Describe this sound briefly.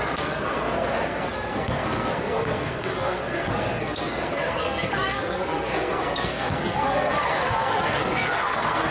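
A basketball being dribbled on a hardwood gym floor, repeated short bounces, over the steady chatter of spectators echoing in a large gym.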